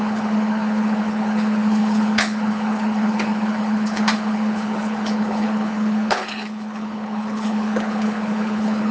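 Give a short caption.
MIG welder's wire-feed motor running with a steady hum as fresh wire is fed through the gun, with a few sharp clicks.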